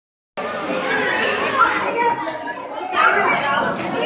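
Indistinct chatter of a group of people talking over one another, starting about half a second in.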